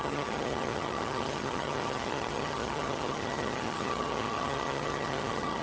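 Steady machinery drone from a large car ferry lying at its berth: a constant low rumble with a couple of thin, steady high whines on top, typical of a ship's generators and ventilation fans running in port.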